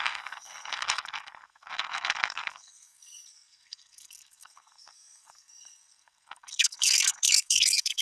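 Outdoor ambience of rasping animal calls in repeated bursts, loud at the start and again for nearly two seconds near the end, with faint high chirps in the quieter stretch between.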